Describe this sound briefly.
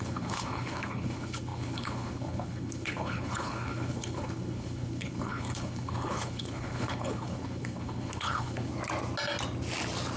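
A person chewing and slurping spaghetti in alfredo sauce close to the microphone: wet mouth sounds and small clicks.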